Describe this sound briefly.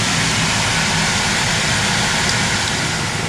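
2004 Chevrolet Silverado 1500 pickup's engine idling steadily, with a few handling clicks on top.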